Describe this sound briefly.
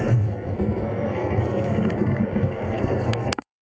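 Underwater sound picked up by a diving camera.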